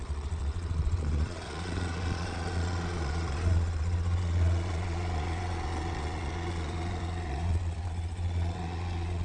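Honda Scoopy scooter's engine running as the scooter rides along, a steady low rumble whose pitch rises and falls a little. It cuts off suddenly near the end.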